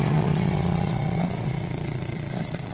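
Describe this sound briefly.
Briggs & Stratton Animal single-cylinder four-stroke go-kart engine running hard, its revs rising and falling again and again. There are a few sudden, very brief breaks in the sound.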